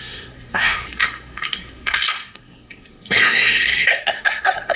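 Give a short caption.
Snow crab leg shells cracking and snapping in the hands, a string of sharp clicks and crunches, with eating noises between them as the meat is pulled and bitten out.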